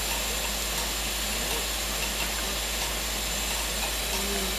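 Steady rushing hiss of steam from an LMS Black 5 steam locomotive while it is turned on the turntable.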